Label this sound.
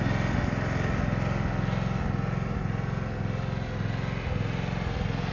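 ride-on mower engine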